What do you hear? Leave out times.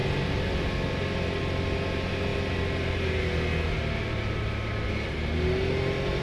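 Can-Am Maverick X3 side-by-side's turbocharged three-cylinder engine running at a steady trail cruise, with tyre noise on gravel.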